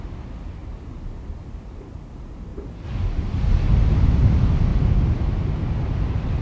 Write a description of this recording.
Recorded with a pair of DPA 4060s and a Marantz PDM661